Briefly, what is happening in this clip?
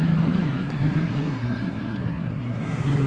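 A motor vehicle's engine running.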